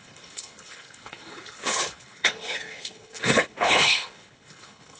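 A metal ladle scraping and clinking in a black iron wok and against metal plates as liquid is served, with a few short coughs around the middle.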